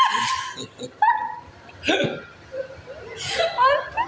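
A woman laughing in several short peals, with bits of speech between them.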